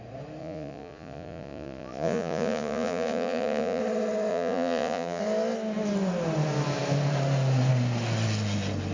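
Single-seater formula race car engine running on the start line, then revving hard about two seconds in as it gets much louder. The engine note rises and falls, sinking lower toward the end.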